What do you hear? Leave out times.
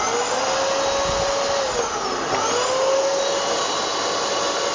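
Miyako 1800-watt drum vacuum cleaner running.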